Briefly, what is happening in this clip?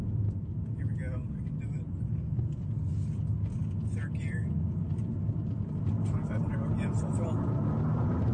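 BMW F80 M3's twin-turbo S55 inline-six, fitted with Pure Turbos upgrade turbochargers and methanol injection, accelerating hard in third gear, heard from inside the cabin.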